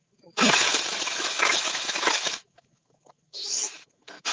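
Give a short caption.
Electric angle grinder fitted with a chainsaw bar and chain, running at speed as the chain cuts into a tree log, with a steady hissing buzz.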